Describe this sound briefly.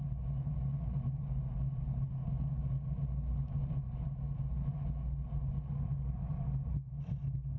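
Steady, loud wind rumble on the microphone of a camera riding on a road bicycle at racing speed.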